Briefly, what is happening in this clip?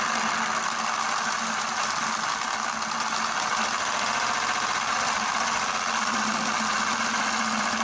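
Small brushed DC motor running, turning the drive shaft, differential gears and wheels of a homemade model truck chassis: a steady whirring buzz.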